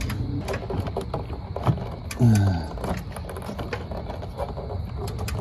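Scattered small clicks, taps and scrapes of an outdoor lantern-style light fixture being pressed against its wall electrical box, with the wires being stuffed in behind it.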